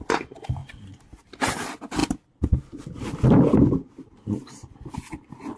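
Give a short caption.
Cardboard shipping case being opened by hand: packing tape tearing.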